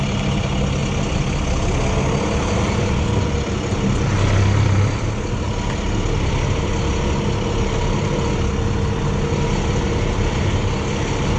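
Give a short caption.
A medium-duty wrecker's engine running under load as the truck drives slowly along a dirt track, pulling a heavily loaded work truck behind it, heard from inside the cab. The sound stays steady, with a faint tone that drifts up and down.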